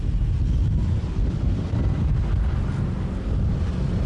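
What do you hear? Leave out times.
Wind buffeting the microphone.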